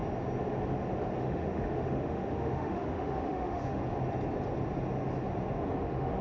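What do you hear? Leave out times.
Dubai Metro train running along its elevated track, heard from inside the carriage: a steady rumble and low hum.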